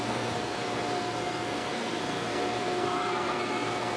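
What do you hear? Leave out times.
Machinery of a Tower of Terror drop-lift hoist running with a steady hum.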